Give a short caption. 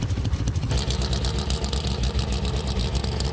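Pro Stock drag racing motorcycle engines idling on the starting line after their burnouts, a steady low, pulsing rumble.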